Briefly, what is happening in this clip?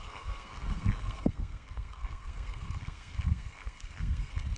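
Wind buffeting the microphone in gusts, over the steady whir of a spinning reel being cranked to retrieve a spoon lure.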